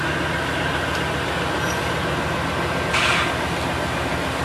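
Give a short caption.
Approaching freight train led by a GE C40-8W diesel locomotive, its engine and wheels rumbling louder as it nears.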